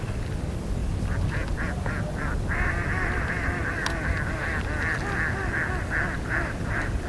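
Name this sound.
animal call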